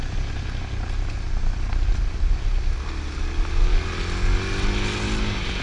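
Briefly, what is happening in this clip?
Suzuki DRZ 400's single-cylinder four-stroke engine running under way on a loose stony track, its note rising and falling with the throttle, over a heavy rumble of wind on the microphone.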